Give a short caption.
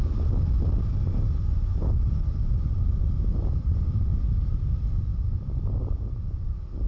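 Komatsu motor grader's diesel engine running under load with a heavy low rumble as its blade scrapes and pushes loose soil.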